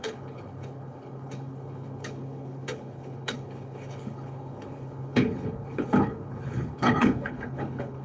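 Rear drum brake's adjusting screw being turned with a tool: sparse single clicks, then a louder clatter of metal clicks and knocks from about five seconds in. The shoes are far out of adjustment and are being wound out a long way.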